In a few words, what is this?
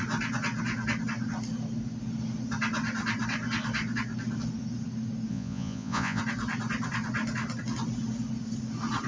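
scratch-off ticket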